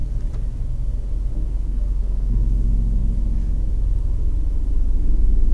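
Steady low hum of background room noise, with no distinct sound of the brush on the paper.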